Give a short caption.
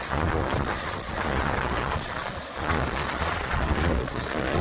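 Strong gusty wind buffeting the microphone: a heavy, uneven low rumble that swells and drops in surges.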